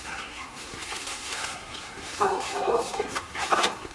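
A dog barking, two short bouts about two and a half and nearly four seconds in.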